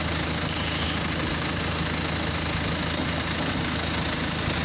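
4x4 SUV engine idling steadily while the vehicle sits stuck on rocks, with a faint clack of stone about three seconds in as rocks are packed under the rear wheel.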